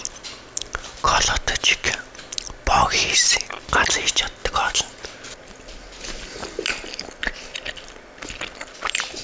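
Close-miked eating: wet biting and chewing of a glazed chicken piece, with the loudest bites and mouth noises in the first half and a sharp click about 6.5 seconds in.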